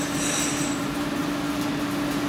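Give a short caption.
Electric welding arc sizzling continuously while a bead is run on steel, over a steady hum.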